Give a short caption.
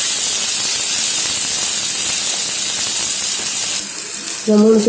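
Oil sizzling steadily under marinated pomfret pieces frying on a lightly oiled nonstick tawa.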